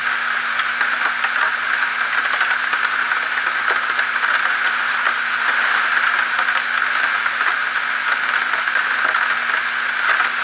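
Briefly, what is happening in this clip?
Steady analog static: an even hiss over a faint low hum, with scattered crackles.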